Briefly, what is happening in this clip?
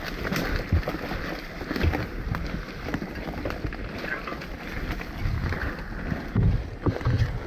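Mountain bike rolling along a dirt forest trail.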